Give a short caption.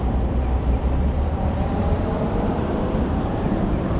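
Street ambience beside a busy multi-lane city road.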